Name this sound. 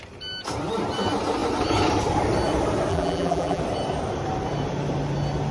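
truck engine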